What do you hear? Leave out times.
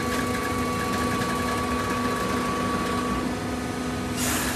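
Automatic horizontal hydraulic baler running.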